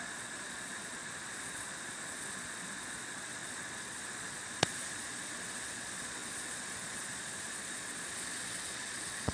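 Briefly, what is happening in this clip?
Steady rushing hiss of a tall waterfall's water falling onto rocks.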